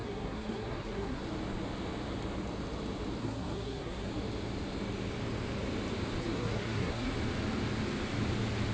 Fuengirola, España - Maquina de hielo de la lonja / Fish market ice machine
Ruido de la maquinaria / Noise of the machinery